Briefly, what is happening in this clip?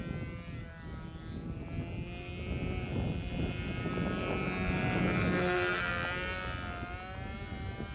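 RC aeroplane's Evolution .36 two-stroke glow engine, with an 11x4 propeller, buzzing in flight overhead.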